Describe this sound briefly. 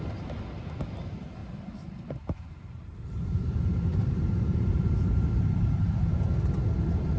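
Cabin noise inside a Boeing 777-200 airliner on final approach: a steady low rumble of engines and airflow over the wing.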